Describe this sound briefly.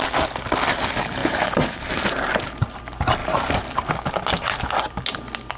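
Plastic shrink wrap crinkling and a cardboard trading card box being opened by gloved hands, with irregular clicks and taps as the lid comes up and the pack inside is pulled out.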